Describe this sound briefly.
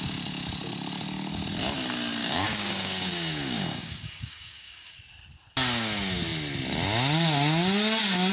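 Stihl MS 250 two-stroke chainsaw running at full throttle on a felling cut through a sengon trunk, its pitch sagging briefly each time the chain bites under load.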